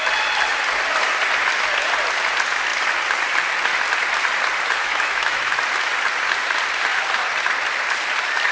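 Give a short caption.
Audience applauding steadily after a concert.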